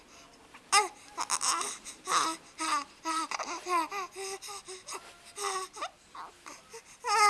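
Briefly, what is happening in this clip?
Young baby babbling and cooing: a string of short high-pitched vocal sounds.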